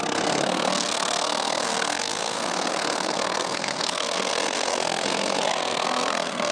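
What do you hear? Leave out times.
Engines of several racing go-karts running and revving as the karts lap a dirt oval, their pitch rising and falling as they pass.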